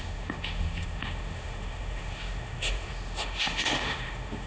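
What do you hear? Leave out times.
Tennis serve practice: a racket hitting a tennis ball with a sharp pop.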